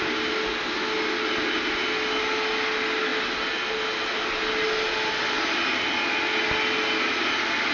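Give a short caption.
Hair dryer blowing steadily with a vacuum cleaner running under it.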